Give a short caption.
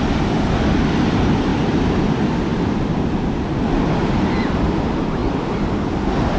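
Ocean surf breaking and washing onto the beach in a steady rush, with wind buffeting the microphone.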